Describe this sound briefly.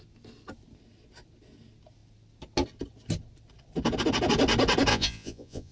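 A narrow chisel pares and scrapes into beech wood in short separate strokes.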